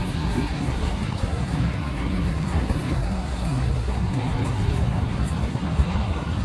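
Congested street traffic: a queue of cars and a van creeping past at low speed, a steady low rumble of engines and tyres.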